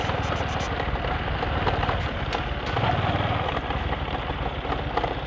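Small motorbike engine running steadily as the bike is ridden along a rough dirt track, with a few light clicks and rattles over it.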